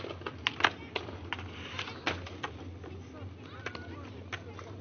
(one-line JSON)
{"title": "Brussel, Belgium - Skatepark", "date": "2018-08-25 11:00:00", "description": "On the Brussels skatepark, young girls playing skateboards. On the beginning, a mother taking care to her children. After a class is beginning. During this recording, a junkie asked me for drugs !", "latitude": "50.84", "longitude": "4.35", "altitude": "30", "timezone": "GMT+1"}